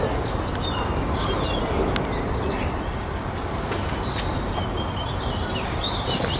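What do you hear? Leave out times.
Small birds chirping and singing in short phrases on and off over a steady background of outdoor noise.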